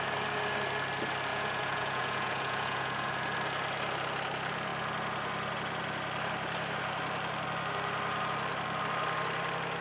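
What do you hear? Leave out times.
Kubota L3901 compact tractor's three-cylinder diesel engine running steadily while its front loader works.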